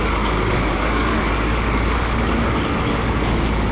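Steady outdoor city ambience: a low, even rumble of street traffic with a faint hiss of general town noise.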